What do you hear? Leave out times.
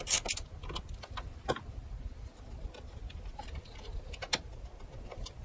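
Ratchet with a 10 mm socket clicking while a fender bolt is backed out.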